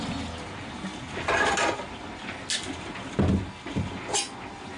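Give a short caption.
Handling noises: scattered clicks, knocks and clinks of hard plastic parts.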